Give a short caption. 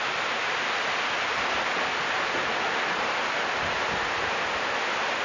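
Heavy downpour of rain, a steady, even hiss that holds the same level throughout.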